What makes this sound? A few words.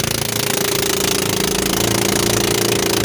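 boat engine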